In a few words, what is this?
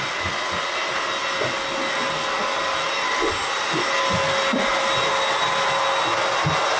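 vacuum cleaner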